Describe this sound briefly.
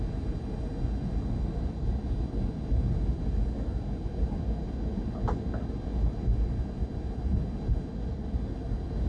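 A car driving, heard from inside the cabin: a steady low rumble of engine and tyres on the road.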